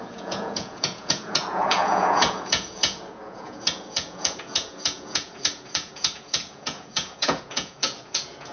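A hammer striking in a steady run of sharp blows, about three a second, through the second half. Before that come a rough scraping noise and a few scattered knocks.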